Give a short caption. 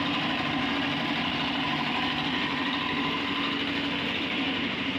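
Batliboi vertical milling machine side-milling the curved edge of a steel plate with an end mill: a steady machine hum with the continuous grinding hiss of the cutter taking metal off.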